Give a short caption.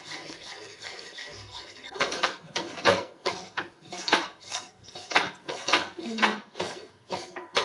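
Metal spoon scraping round a steel kadai while stirring thick semolina halwa, as the halwa thickens in the pan.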